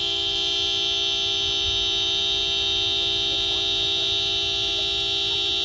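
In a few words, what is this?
car horn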